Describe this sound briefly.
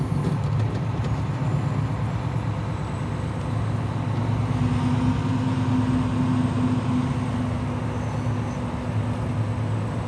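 International truck's diesel engine running steadily, heard from inside the cab as a low drone.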